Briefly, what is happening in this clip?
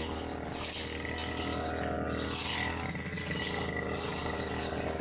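Backpack brush cutter engine running steadily while the cutting head slashes through tall grass, with frequent sharp snaps and swishes as it strikes stems.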